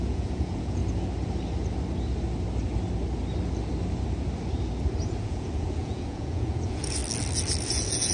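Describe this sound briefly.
A spinning reel is cranked steadily to retrieve a small spoon lure, under a low steady rumble.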